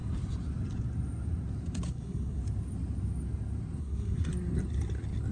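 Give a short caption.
Steady road and engine rumble heard from inside a moving vehicle's cabin, with a few light clicks and rattles.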